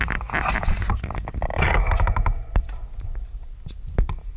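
Tennis ball struck by rackets during a rally: three sharp pops in the last two and a half seconds, the loudest about a second before the end. Earlier there is a loud rushing noise, mostly low-pitched.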